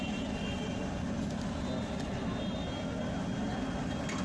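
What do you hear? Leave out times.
Steady low background rumble.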